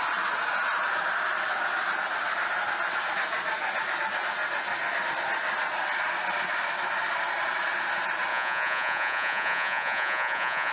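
Steady rolling noise of an HO scale model freight train moving along the track, heard close up from one of its hopper cars.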